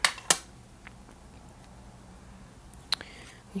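Plastic cassette tape case clicking as it is handled: two sharp clicks close together, then a couple of lighter clicks about three seconds in.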